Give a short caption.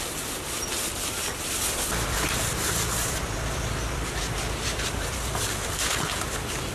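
Scattered knocks and scrapes of a bucket and hands working wet cement slurry on a concrete pool floor.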